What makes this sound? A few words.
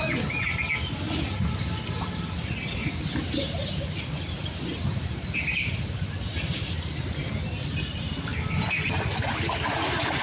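water splashing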